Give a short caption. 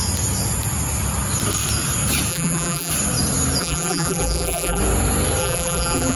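Outdoor ambience: insects chirring steadily at a high pitch, under a low rumble.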